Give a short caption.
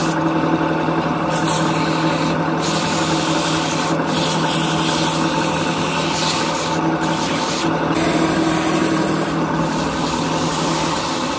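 Wood lathe spinning a turned wooden vessel while it is sanded by hand.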